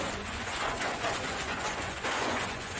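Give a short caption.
Thin plastic gloves crinkling and rustling irregularly as a hen is held and its eye and nostrils are wiped with a cloth.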